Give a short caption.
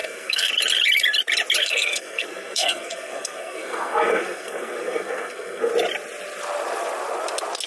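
Irregular clicks, scrapes and small squeaks of hands working on a dismantled electric fan motor and its plastic and metal parts.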